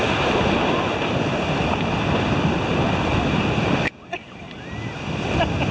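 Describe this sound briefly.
Ocean surf breaking and washing in the shallows, with wind buffeting the microphone.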